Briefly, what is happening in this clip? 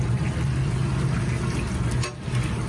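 Chapli kababs deep-frying in a pool of oil on a large flat tawa: the oil bubbles and sizzles steadily over a steady low hum.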